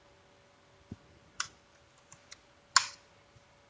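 A few sparse clicks from a computer mouse and keyboard as a search is typed in, the loudest about two and a half seconds in, over a faint steady hum.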